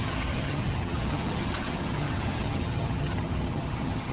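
Car cabin noise from a moving car: a steady low rumble of engine and road with a hiss of wind over it. A brief double click comes about one and a half seconds in.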